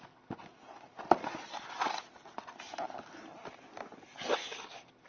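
Hands handling a graphics card's retail box and its packaging: irregular rustling and scraping, with a sharp knock about one and a half seconds in.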